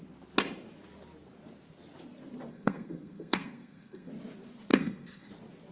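Kava root being pounded with a stone on the mat: sharp knocks at uneven intervals, some loud and some softer, each ringing briefly in the hall.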